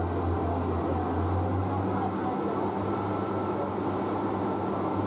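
Inside a Class 142 Pacer diesel railbus on the move: a steady low drone from its underfloor diesel engine over the continuous rumble of wheels on the rails.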